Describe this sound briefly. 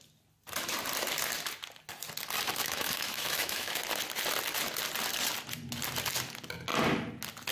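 Crinkly plastic wrapper of a pack of kağıt helva wafer sheets rustling in irregular bursts as it is handled and opened, with a few sharp knocks among them.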